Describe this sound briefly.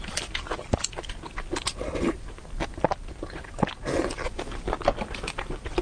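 Close-miked eating: slurping spicy broth from a ceramic spoon and chewing soft, chewy pieces of meat, with many small wet clicks and a few louder slurps.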